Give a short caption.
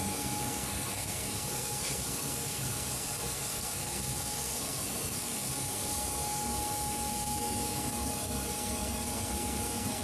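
Radonett A1UV radon aerator running.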